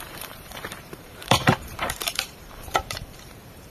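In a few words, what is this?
impact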